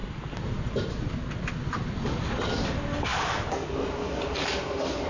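Busy restaurant background noise: a steady low rumble with scattered clinks and clatter, and a few short hissing bursts, the loudest about three seconds in.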